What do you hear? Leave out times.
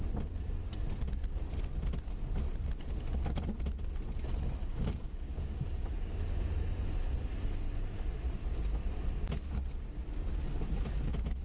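Suzuki Jimny driving along a rough, unsurfaced green lane: a steady low engine and road rumble, with many short knocks and rattles as the vehicle jolts over the bumps.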